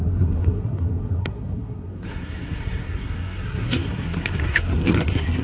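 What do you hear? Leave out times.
Road noise inside a moving car: a steady low rumble of tyres and engine.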